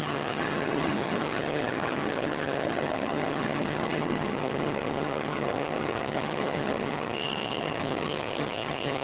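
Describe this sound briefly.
Passenger train coaches rolling past, their wheels clattering rhythmically over the rail joints.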